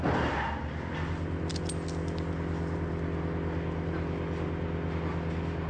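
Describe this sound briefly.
A steady engine drone runs throughout.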